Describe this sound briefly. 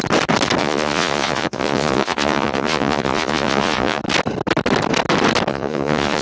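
1934 English Electric Blackpool boat tram running along the street, a steady loud rolling noise with wind buffeting the microphone on the open car.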